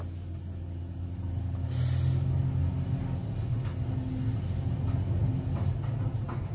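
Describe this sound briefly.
Caterpillar 345GC hydraulic excavator's diesel engine running under load while it digs and swings, a steady low drone that rises and falls with the work.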